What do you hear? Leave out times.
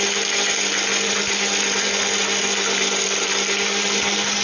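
Electric mixer beating mango, cream and sugar in a bowl.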